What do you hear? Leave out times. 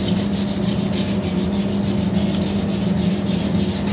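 A wooden kuksa cup being hand-sanded with sandpaper.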